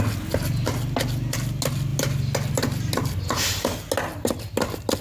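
Wooden pestle pounding ground herring paste for fish cakes in a stainless steel pot, about three steady knocks a second.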